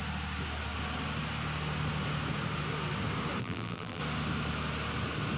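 Diesel engine of a standing passenger train idling: a steady, even low hum with a noisy hiss over it.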